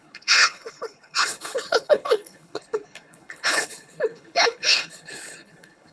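A woman laughing in short breathy bursts, with a quick run of ha-ha pulses about one and a half seconds in.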